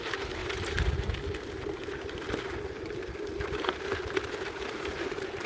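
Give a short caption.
Mountain bike tyres rolling fast over a gravel forest track: a steady tyre hum with crunching grit, and wind rumbling on the microphone that swells and dips.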